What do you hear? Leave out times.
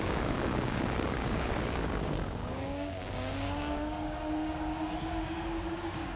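Quadcopter rotors running close to the microphone, a steady hum with a rushing wash over it, while drift cars' engines rev and wail in the background.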